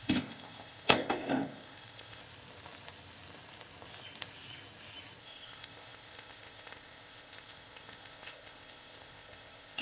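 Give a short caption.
Raw banana and potato pieces deep-frying in sesame oil in a clay pot: a steady sizzle of the foaming oil.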